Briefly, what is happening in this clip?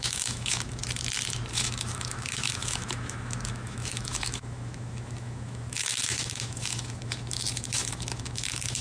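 Dried craft clay being bent and snapped by hand, cracking apart in sharp crackles and snaps.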